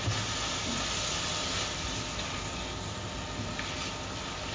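Lettuce leaves and shimeji mushrooms sizzling in hot oil in a stainless steel frying pan while being stir-fried with a silicone spatula. A single knock comes shortly after the start.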